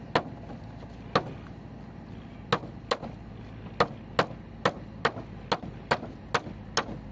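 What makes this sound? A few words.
knocking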